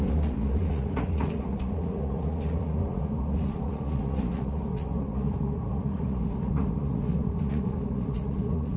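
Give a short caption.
Passenger train running at speed, heard from inside the carriage: a steady low rumble from the running gear, with short sharp clicks and rattles scattered throughout.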